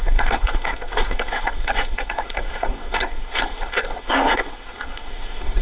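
Rapid, irregular clicking of hand tools and metal as a spark plug is worked loose and turned out of a riding mower's engine, with a brief scrape about four seconds in. Wind rumbles on the microphone throughout.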